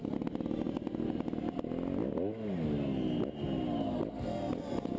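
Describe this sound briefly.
Trials motorcycle engine heard close up from the bike itself.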